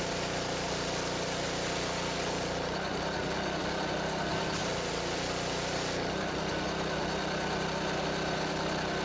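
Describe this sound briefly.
Gas-engine pressure washer running steadily, its water jet hissing against the wooden fence boards.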